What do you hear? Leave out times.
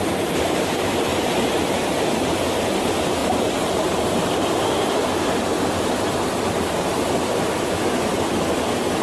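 Steady rush of flowing water, a noisy hiss with no clear tone.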